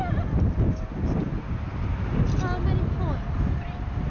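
Wind rumbling on the camera microphone, with faint voices of people talking.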